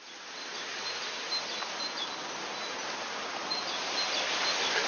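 Dawn outdoor ambience: birds chirping with repeated short, high notes over a steady hiss, fading in at the start.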